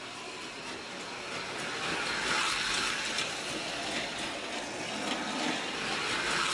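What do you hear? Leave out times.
HO-scale AFX Tomy Super Racing Turbo slot cars racing, their small electric motors whining and their pickups running on the track, swelling loudly each time a car passes close.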